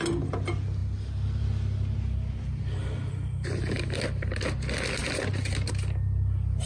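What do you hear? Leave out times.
Small metal parts and tools clinking and scraping as they are handled.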